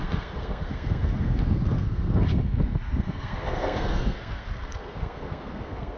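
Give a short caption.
Sea wind rumbling on the microphone, with small waves washing against the rocky shore now and then.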